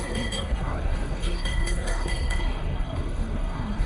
Nanjin Road, Shanghai - soundwalk
walking in the Store shopping district, Walking through the streets of many tourists, Binaural recording, Zoom H6+ Soundman OKM II